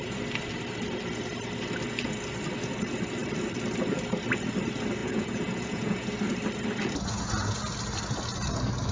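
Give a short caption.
Kitchen faucet running steadily into a stainless steel sink as wet, shampooed dreadlocks are washed under the stream.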